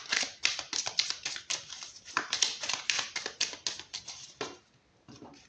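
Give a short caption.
A deck of oracle cards shuffled by hand.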